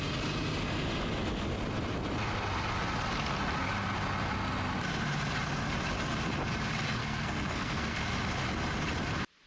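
1979 Suzuki GS750's inline-four engine running loudly under way, with a rushing hiss over it. The sound cuts off abruptly about a second before the end.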